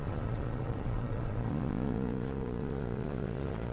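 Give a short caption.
An MGB race car's 1.8-litre B-series four-cylinder engine, heard from on board the car, running hard under load with wind and road noise.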